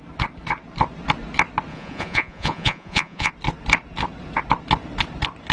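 Chef's knife slicing a red onion on a wooden cutting board: a quick, even run of blade-on-board taps, about three to four a second, stopping shortly before the end.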